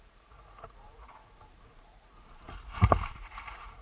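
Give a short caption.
Irregular knocks and thumps on a small open boat, with water sloshing against the hull. Faint muffled voices come and go.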